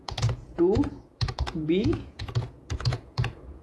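Computer keyboard typing: a quick, uneven run of keystroke clicks as a line of code is typed.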